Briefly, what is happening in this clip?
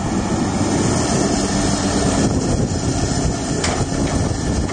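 Hyundai crawler excavator's diesel engine running steadily as the machine digs and swings its bucket of soil.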